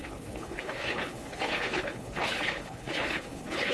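Summer sausage casing rustling and crinkling in the hands as it fills with ground meat on the grinder's stuffing tube, in soft irregular swishes over a faint steady hum.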